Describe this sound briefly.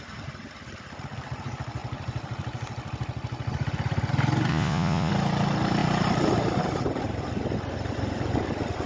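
Motorcycle engine running under way.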